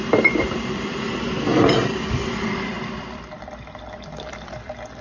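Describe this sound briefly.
A few sharp clinks and taps over a steady hum.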